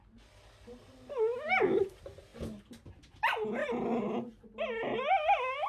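Muzzled corgi puppy crying in protest at being groomed: four wavering, high-pitched cries, the later three longer and louder, each nearly a second.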